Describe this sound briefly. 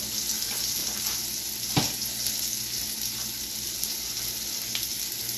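Sliced peppers and onions and a kielbasa frying on a steel flat-top griddle: a steady sizzling hiss with scattered pops.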